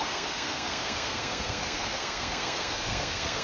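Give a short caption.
Waterfall and the rocky stream below it: a steady, even rush of falling and running water.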